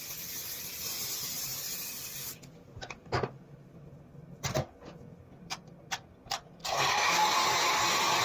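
An aerosol hair spray hissing in one spray of about three seconds, then a few light knocks and clicks of things being handled. About six and a half seconds in, a hair dryer switches on and blows steadily, louder than the spray.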